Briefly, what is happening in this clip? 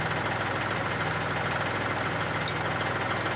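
Compact utility tractor's diesel engine idling steadily.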